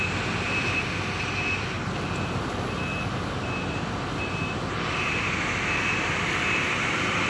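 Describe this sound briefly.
Sumitomo SH210 hydraulic excavator's diesel engine running steadily as it digs and swings.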